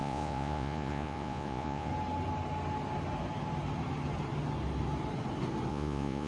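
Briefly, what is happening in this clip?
Flatbed tow truck's engine running with its bed winch engaged, drawing a van up the tilted bed.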